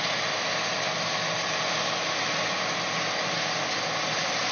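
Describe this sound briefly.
Massey Ferguson 860 combine running steadily as it harvests soybeans close by: a steady machine noise of engine and threshing gear, growing slightly louder as it passes.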